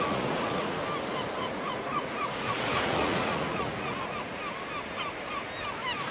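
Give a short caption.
Surf washing over coastal rocks.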